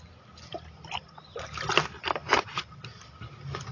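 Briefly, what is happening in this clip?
Domestic chickens clucking.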